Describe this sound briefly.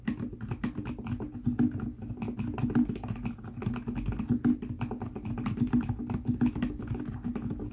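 Continuous fast typing on an Mstone Groove T mechanical keyboard fitted with fully lubricated 45 g silent Coral switches (silent, non-clicky tactile). Keystrokes come in a steady dense stream.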